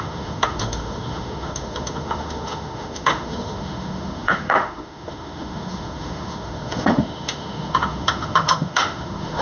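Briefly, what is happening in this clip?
Irregular small clicks, taps and clinks of hand tools and small metal parts against a vacuum cleaner motor as it is taken apart.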